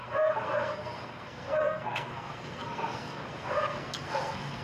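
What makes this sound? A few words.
dog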